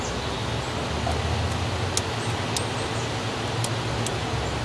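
Outdoor background noise: a steady low rumble with about half a dozen faint, sharp ticks scattered through it.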